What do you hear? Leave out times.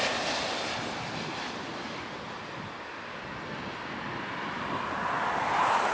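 Airbus A330-300 jet airliner passing low overhead on final approach, its twin turbofan engines at approach power.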